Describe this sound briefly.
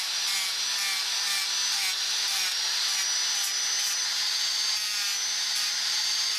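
Angle grinder with a sanding disc running under load, its high motor whine wavering up and down as it grinds the saw-blade knife and its wooden handle.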